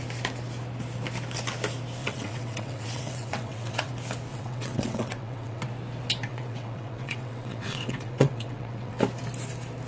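Light plastic clicks and rustles as a red plastic System Sensor MASS fire alarm horn-strobe is handled and turned over. A couple of sharper clicks come about seven and a half and eight and a half seconds in, over a steady low hum.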